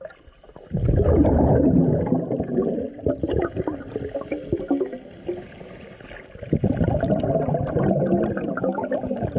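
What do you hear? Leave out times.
Scuba divers' exhaled air bubbling out of their regulators, heard underwater.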